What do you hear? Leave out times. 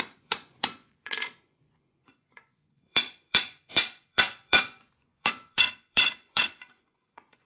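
Blacksmith's hand hammer striking red-hot iron bar on an anvil, each blow with a bright metallic ring. The blows come in quick runs of about three to six, with pauses between the runs.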